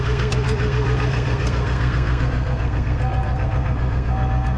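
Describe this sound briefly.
Diesel truck engine running steadily at a raised high idle with an even beat, soon after a remote cold start at about 19 °F. The engine went to high idle on its own, which the owner guesses is a built-in cold-weather warm-up feature.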